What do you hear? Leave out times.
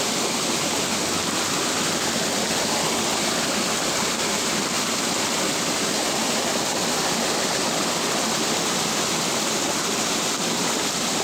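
Steady rain falling on a shallow stream, a constant even hiss of drops hitting the water.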